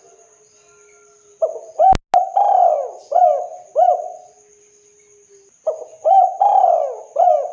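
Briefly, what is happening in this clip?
Spotted dove cooing.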